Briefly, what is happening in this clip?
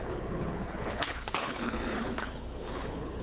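Skateboard wheels rolling on a concrete garage floor, broken several times by the sharp clack of the board popping and landing as flip tricks are tried.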